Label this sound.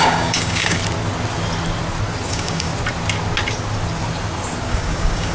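wrench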